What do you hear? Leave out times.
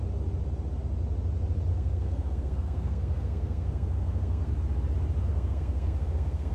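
A passenger ferry's engines running steadily with a heavy low drone, over the hiss of the churning wake and wind.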